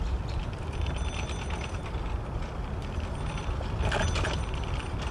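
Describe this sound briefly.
Shared bicycle being ridden along a paved path: a steady low rumble of tyres and wind.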